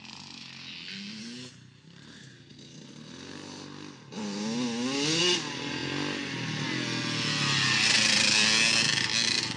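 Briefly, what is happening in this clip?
Small dirt bike engines revving up and down as the bikes ride around a dirt track.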